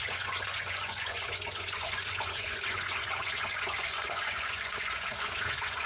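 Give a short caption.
Hot cooking oil sizzling as a whole pre-steamed pork hock is dropped in to fry.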